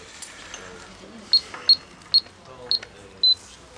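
Handheld card payment terminal beeping as its keys are pressed: five short high beeps about half a second apart, the last one a little longer.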